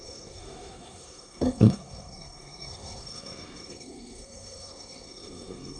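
Toy gyroscope's spinning rotor giving a steady low hum as it balances tilted on the pivot of its stand, with a sharp double knock about one and a half seconds in.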